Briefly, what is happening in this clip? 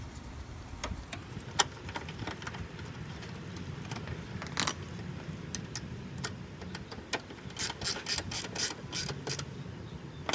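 Ratchet clicking as a bolt on the airbox is worked in, with scattered small metal clicks and taps of tool and parts.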